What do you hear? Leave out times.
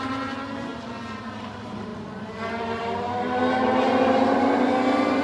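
A pack of Legends race cars running, their Yamaha 1250 cc motorcycle engines.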